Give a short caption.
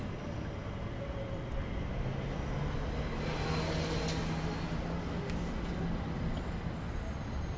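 Steady low rumble of city road traffic.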